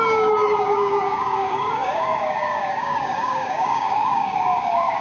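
Sirens of a police convoy, loud: one siren warbling rapidly, about two to three times a second, over other siren tones that slowly fall in pitch and jump back up twice.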